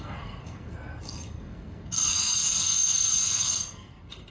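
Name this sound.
fishing reel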